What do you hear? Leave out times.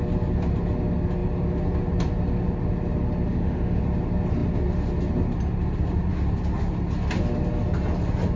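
Loud, steady, low drone of a ship's engines and ventilation inside the galley.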